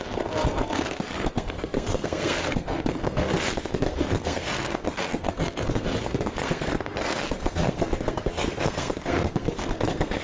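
Many fireworks and firecrackers going off at once: a dense, unbroken barrage of bangs and crackling, with no pause.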